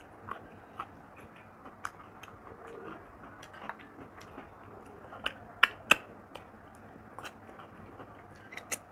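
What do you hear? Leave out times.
Close-miked chewing and mouth sounds of rice and curry being eaten by hand, with scattered sharp clicks throughout.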